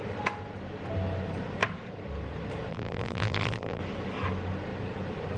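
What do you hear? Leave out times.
Chef's knife knocking on a wooden chopping board while slicing a red chilli: a few sharp, separate knocks over a steady hiss.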